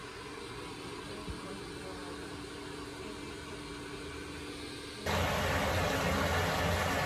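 Handheld hair dryer blowing steadily, with a faint motor hum. Near three-quarters of the way through it cuts abruptly to the louder, steady noise of a bathtub tap running water into a filling tub.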